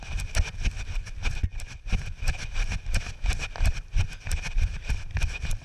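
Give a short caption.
Footfalls of someone running on grass, picked up by a body-worn action camera that jolts with each stride: quick, uneven thuds and knocks over a low rumble.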